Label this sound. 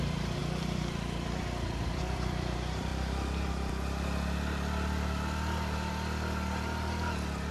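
engine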